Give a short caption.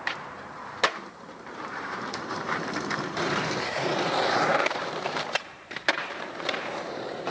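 Skateboard wheels rolling over concrete, with sharp clacks of the board popping and landing.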